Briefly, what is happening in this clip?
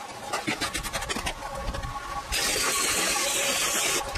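Scattered light clicks and knocks.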